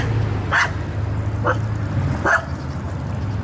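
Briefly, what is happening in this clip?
A dog barking: about a dozen short single barks at irregular intervals, sometimes in quick pairs, over a steady low rumble.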